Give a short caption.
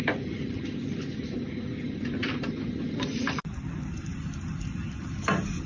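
Steady low cooking hiss from a pancake in a nonstick frying pan.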